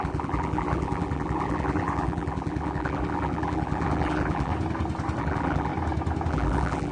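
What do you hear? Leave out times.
Engine-driven drum concrete mixer running steadily as gravel and cement are tipped into the turning drum, with a few short knocks.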